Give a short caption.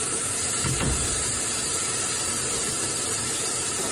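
Burger patty sizzling steadily in a frying pan.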